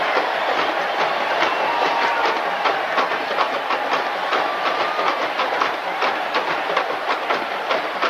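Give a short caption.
A rapid clatter of drum hits from a marching band's percussion section over a loud wash of stadium crowd noise.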